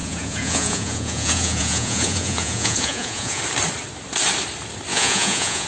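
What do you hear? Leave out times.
Leaves being picked by hand from a leafy climbing vine: faint rustling.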